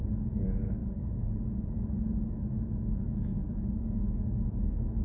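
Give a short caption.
Steady low road and tyre rumble inside the cabin of a BMW i4 M50 as it drives. The car is electric, so there is no engine note.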